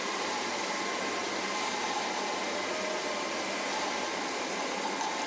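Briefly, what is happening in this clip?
Steady whirring machinery noise of a factory floor, an even rushing sound with a faint steady hum in it.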